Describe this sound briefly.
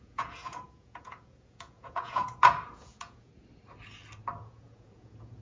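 Aluminium magnetic fidget toys clicking and tapping as they are handled: a scattered series of light metallic clicks, a few of them ringing briefly.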